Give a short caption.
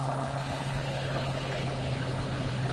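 A Caterham Seven's engine pulls steadily on the open road, with wind and road noise.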